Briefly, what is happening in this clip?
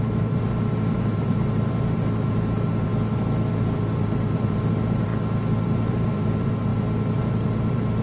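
Cessna 310's twin piston engines running at low power while taxiing: a steady drone with a fast low pulse.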